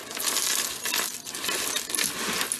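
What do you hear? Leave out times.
Costume jewelry clinking and rattling as pieces are handled.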